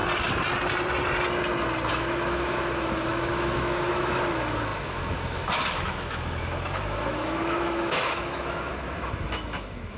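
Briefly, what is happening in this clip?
A heavy vehicle's engine running steadily.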